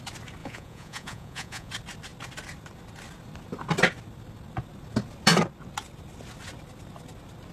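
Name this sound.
vegetable slicer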